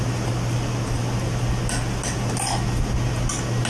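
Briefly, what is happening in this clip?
Light clicking of a small Phillips #00 screwdriver turning a tiny screw out of a MacBook Pro's aluminium bottom case.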